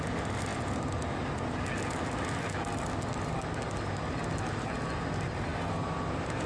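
Steady low wind rumble on the microphone, with faint light crackles and rustles from a smouldering tinder bundle of punkwood and dry grass held in the hand, mostly in the first half.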